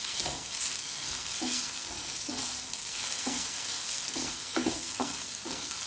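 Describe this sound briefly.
Shallots and red chillies sizzling as they fry in hot oil in a pan, with a utensil stirring and scraping them around in frequent short strokes.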